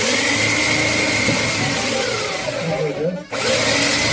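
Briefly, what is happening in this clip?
Handheld electric drill boring into a small metal part, its motor whining steadily under load.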